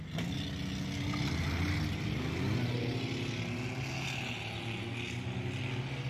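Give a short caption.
Several four-cylinder street stock cars racing on a dirt oval. Their engines rev and pass close by one after another, so the pitch rises and falls as each car goes past.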